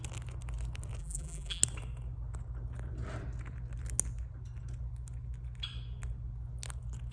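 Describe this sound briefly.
A parrotlet's beak clicking and crunching as it picks crushed chili flakes and seeds off a bare palm.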